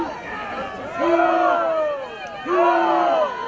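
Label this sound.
crowd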